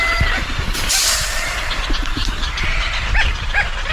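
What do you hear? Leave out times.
Seabirds of a nesting colony calling over and over, many short rising-and-falling cries overlapping.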